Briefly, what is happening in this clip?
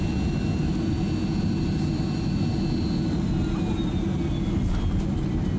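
Boeing 767-300's General Electric CF6-80 turbofan engines heard from inside the cabin on final approach: a loud, steady rumble with a high engine whine that steps up and down several times as thrust is adjusted.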